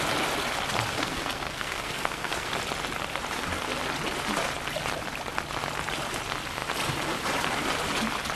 lighthouse, Novigrad - rain, seawaves, umbrella
walk around lighthouse when the raindrops poured down from marvelous, endlessly morphing clouds, seawaves, white rocks and all the spaces in-between, umbrella with two layers
Novigrad, Croatia